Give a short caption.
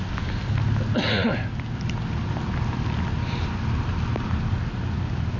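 Steady patter of rain under a low, constant hum.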